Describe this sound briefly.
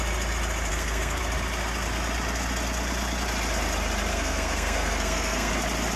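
Gafner mini skidder's engine running as the machine drives through snow.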